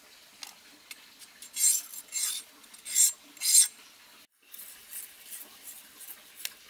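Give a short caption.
A machete-style knife scraping along thin green bamboo strips to shave and split them.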